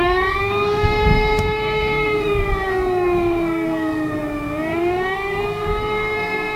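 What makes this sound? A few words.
siren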